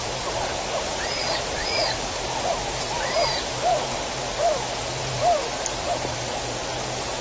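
A series of short animal calls, each rising and falling in pitch, repeating roughly once every second through the middle, over fainter calls of the same kind and a steady low hum.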